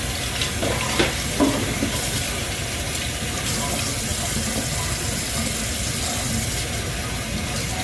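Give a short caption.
Kitchen tap running into the sink while Brussels sprouts are rinsed under it, with a few light knocks.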